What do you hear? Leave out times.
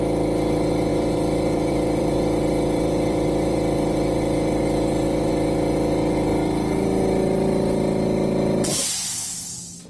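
California Air Tools 8-gallon ultra quiet compressor running steadily, an even motor-and-pump whine.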